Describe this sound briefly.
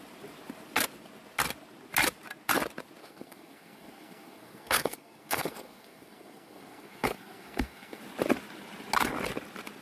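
Hand digging tool chopping into soil.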